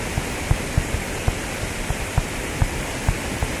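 Stylus tapping and sliding on a tablet screen while handwriting, heard as small irregular taps over a steady background hiss.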